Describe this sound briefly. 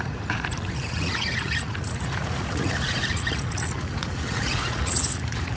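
Shoreline water lapping and splashing, with intermittent hissing splashes over a low steady rumble.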